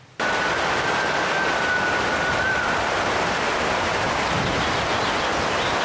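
Steady rushing of a fast mountain river running over rapids, cutting in abruptly about half a second in.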